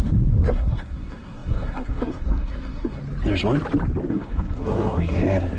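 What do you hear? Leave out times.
Wind buffeting the microphone in a low, uneven rumble, with scattered knocks and handling noise from the boat.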